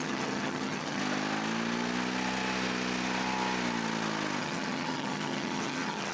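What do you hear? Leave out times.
The two-cylinder Detroit Diesel 2-71 two-stroke engine of an Allis-Chalmers HD-5 crawler loader running steadily, its pitch dipping and recovering several times as the machine works.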